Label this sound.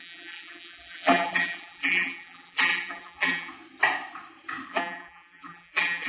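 pot stirring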